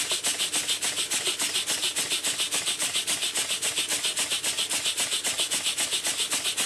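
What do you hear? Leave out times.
Schoenner Lipsia toy steam engine running at a steady speed on its first steaming after repairs: a fast, even beat of exhaust steam and hiss.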